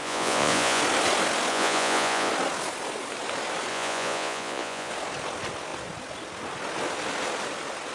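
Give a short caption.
Sea waves washing against a concrete tetrapod breakwater.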